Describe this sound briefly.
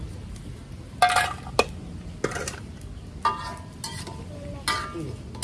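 Metal spatula and ladle scraping and clanking against a wok while stirring food.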